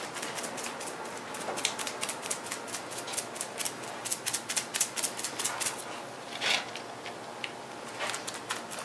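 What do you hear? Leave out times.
A bristle brush stippling resin into fiberglass cloth on a mold.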